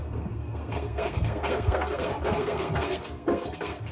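Close rustling and knocking of the phone being handled and moved, with clattering around a stainless-steel pot, over a steady low hum.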